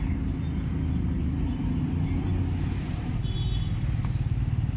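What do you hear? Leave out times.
Busy city street traffic: a steady rumble of passing cars and other vehicles.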